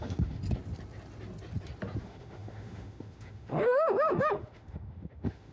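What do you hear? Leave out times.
Siberian husky puppy whining.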